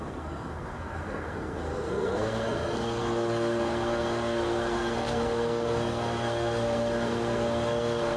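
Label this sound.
motor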